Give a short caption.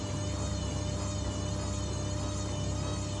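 Zanussi ZWF16070W1 front-loading washing machine spinning its drum.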